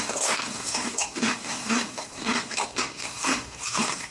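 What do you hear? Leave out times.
Crinkling of a foil potato-chip bag as it is handled and set down, mixed with the crunch of cauldron-cooked potato chips being chewed.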